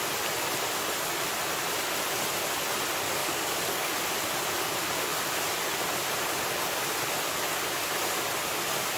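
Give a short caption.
Small waterfall pouring over rocks into a pool: a steady, even rush of falling water.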